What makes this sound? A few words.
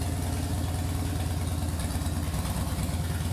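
motorcycle engine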